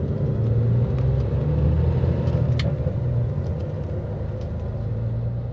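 Car interior noise while driving: a steady low rumble of engine and road, with a few faint clicks.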